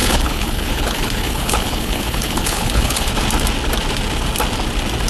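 Rain and small hail hitting a car's windshield and roof, heard from inside the car: a steady hiss dotted with sharp ticks of single hits.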